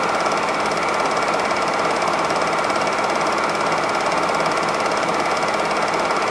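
Super 8 film projector running steadily, its mechanism clattering in a fast, even rhythm with a low hum underneath.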